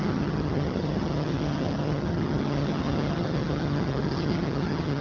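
Waterfall pouring: a steady, loud rush of water with no breaks.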